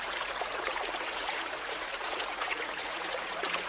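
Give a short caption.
Steady running water, like a stream trickling.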